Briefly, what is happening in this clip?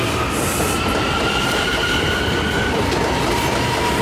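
New York City Subway train on the elevated J/M line running through the station.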